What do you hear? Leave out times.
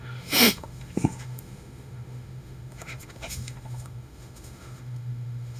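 Hands handling the plastic case of a Jensen portable AM/FM Walkman-style radio: scattered small clicks and knocks as it is turned over.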